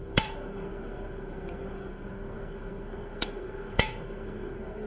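Hand hammer striking a blacksmith's punch set on a red-hot 1-inch square mild steel bar on the anvil, driving the eye hole from the back side. Three ringing metal blows: one just after the start, then two about half a second apart near the end, the first of that pair lighter.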